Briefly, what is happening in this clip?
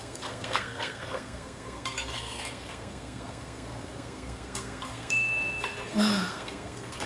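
Metal spoons scraping and clinking against ceramic bowls of food in scattered, irregular clicks, with a plastic water bottle being opened and handled.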